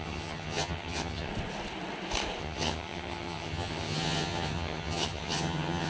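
Plastic packaging, a blue polythene bag and clear wrap, crinkling and crackling as it is slit with a blade and pulled open by hand, with scattered sharp crackles and a longer rustle past the middle.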